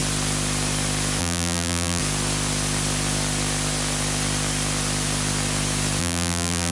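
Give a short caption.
Steady hiss of a recording's background noise, with a constant low hum beneath it; nothing changes.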